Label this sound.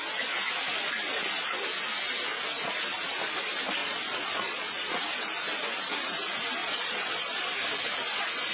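hiss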